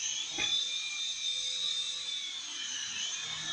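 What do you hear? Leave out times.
Toy remote-control helicopter's small electric motor and rotor whining at a high pitch that drifts up and down as the throttle changes.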